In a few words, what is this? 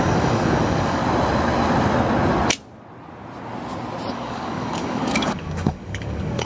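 truck door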